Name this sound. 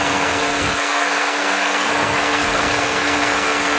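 car engine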